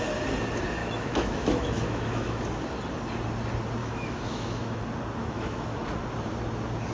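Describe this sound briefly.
Meitetsu 2200-series electric train standing at a platform, its equipment giving a steady low hum.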